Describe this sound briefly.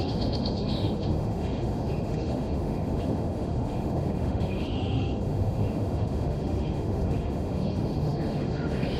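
Songbirds singing in short repeated phrases, some of them quick trills, over a steady low background hiss.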